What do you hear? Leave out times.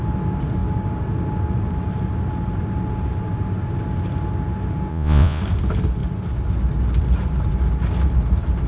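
Jet airliner cabin noise: a steady low rumble from the engines and airflow.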